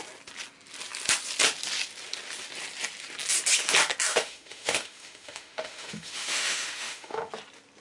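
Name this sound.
plastic wrap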